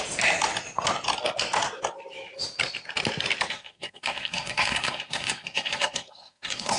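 Typing on a laptop keyboard: quick bursts of keystrokes with brief pauses between them, and one louder keystroke about six and a half seconds in.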